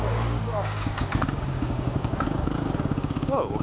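Motorcycle engine running, with a steady low rumble and a rapid even thump of firing pulses that comes up about a second in and lasts until near the end; short bits of voice over it.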